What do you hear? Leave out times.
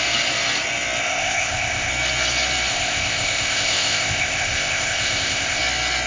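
Small jeweler's lathe running with a steady motor whine that wavers slowly in pitch, while a hand graver takes light cuts on spinning brass stock with a scratchy hiss. A few sharp clicks are heard along the way.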